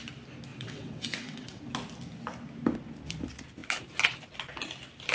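Soft scattered clicks and crackles of a plastic snack-bar wrapper being handled while a vegan chocolate bar is bitten into and chewed, with a few sharper clicks about two and a half and three and a half seconds in.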